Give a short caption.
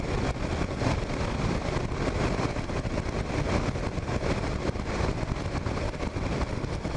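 Steady rush of wind and road noise over the running engine of a 2009 Kawasaki KLR 650, a single-cylinder dual-sport motorcycle, cruising at road speed. The wind hits the camera's microphone.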